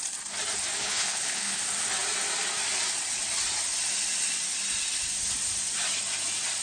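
Water jets hissing steadily from a PVC under-car washer wand fed by a garden hose, spraying under a vehicle and onto wet asphalt. The spray comes on suddenly at the start.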